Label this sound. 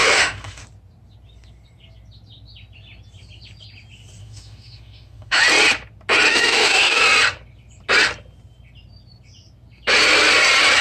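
RC tank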